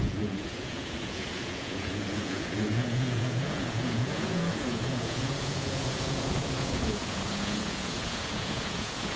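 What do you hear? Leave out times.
Jet ski engine running under way, its note wavering up and down, over a steady rush of water and wind.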